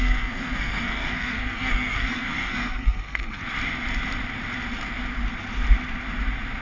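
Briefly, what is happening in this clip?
Wind rushing over a GoPro Hero HD and the rumble of a mountain bike riding fast downhill over a bumpy, snow-covered trail. The loudness jumps with the bumps.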